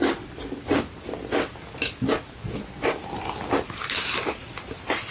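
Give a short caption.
Chocolate-coated crispy crackers being chewed close to the microphone.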